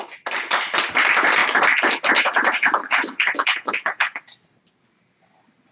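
Audience applauding, dense at first, then thinning to scattered claps and stopping about four seconds in.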